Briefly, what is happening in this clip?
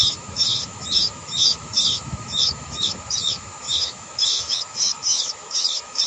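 Bulbul nestlings begging.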